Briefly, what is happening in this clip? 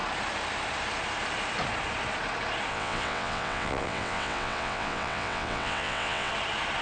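Diesel engine of a Peterbilt front-loader garbage truck running steadily under load while its hydraulic arms work the forks handling a steel dumpster.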